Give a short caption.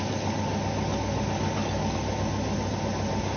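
Steady machine hum.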